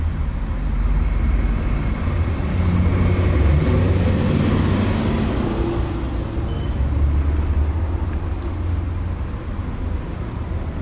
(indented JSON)
{
  "title": "Kangoeroepad, Zoetermeer",
  "date": "2010-10-13 17:13:00",
  "description": "Next to a big road",
  "latitude": "52.06",
  "longitude": "4.50",
  "timezone": "Europe/Amsterdam"
}